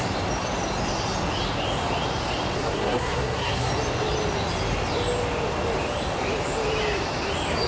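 Woodland birdsong: short high chirps and twitters from small birds. From about two and a half seconds in, a lower call repeats roughly once a second. All of it sits over a steady low background rumble.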